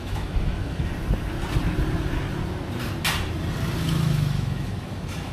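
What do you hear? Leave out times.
Steady low rumble of road traffic.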